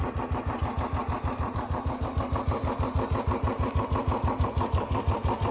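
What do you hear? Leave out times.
A Royal Enfield Bullet 350 single-cylinder engine.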